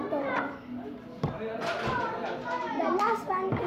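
A young child's voice talking and vocalising, with a few sharp knocks from plastic Play-Doh tubs being handled.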